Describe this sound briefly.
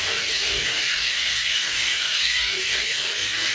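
Two battery-powered Plarail toy trains running on plastic track: a steady high whirring of their small motors and gears, with the rattle of wheels on the plastic rails.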